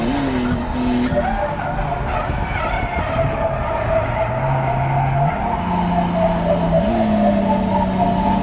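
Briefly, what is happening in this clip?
BMW E30 drift car heard from inside the cabin, its engine held at high revs through the slide, the pitch stepping up and down several times with throttle and gear changes, while the tyres squeal continuously.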